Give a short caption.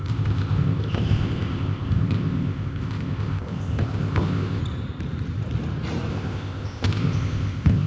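Basketball bouncing on a hardwood gym floor, with scattered knocks and footfalls from dunk attempts, over a steady low rumble.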